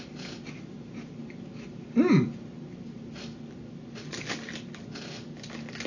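Crunching and chewing of a light, airy puffed corn snack: scattered small crackles, thickest in the second half. About two seconds in, a short louder vocal sound that falls in pitch.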